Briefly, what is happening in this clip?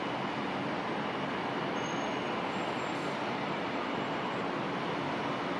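Twin Pratt & Whitney PT6A turboprop engines of a Beech C90 King Air at takeoff power through liftoff and climb-out: a steady broad drone with a faint turbine whine.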